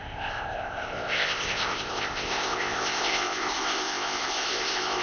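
Two CARF F-100 Super Sabre model jets passing in formation, the rush of their turbine engines growing louder about a second in and then holding, with a high whine slowly falling in pitch.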